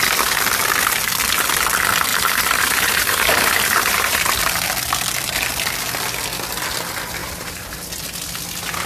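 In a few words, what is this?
running water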